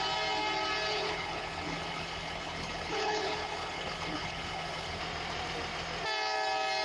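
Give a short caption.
CSX diesel freight locomotive sounding its horn in three blasts.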